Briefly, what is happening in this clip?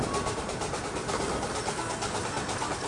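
Miniature steam train running at speed, heard from an open carriage window behind the locomotive Dr Syn: a steady rumble of wheels on rails with a fast, even clatter.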